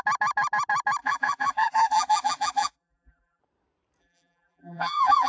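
Hand-held goose call blown in a fast, even run of short honks, about seven or eight a second, for roughly three seconds, then, after a pause, one longer honk that bends up and down in pitch near the end: calling to a flock of geese in flight to bring them in.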